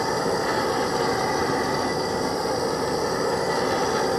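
Hand-held gas torch burning steadily as its flame is swept in fast passes over faded black plastic, heating it to bring back the finish.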